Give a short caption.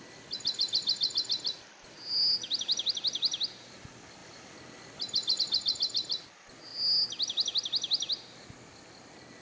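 Looped birdsong recording.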